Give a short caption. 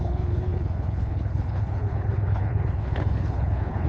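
Steady low rumble of an aircraft flying in low toward the listener.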